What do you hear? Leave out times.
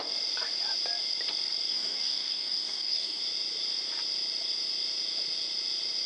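Steady night chorus of crickets, a continuous high-pitched trill.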